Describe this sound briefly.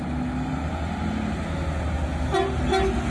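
Mack LEU front-load garbage truck's engine running as it pulls away.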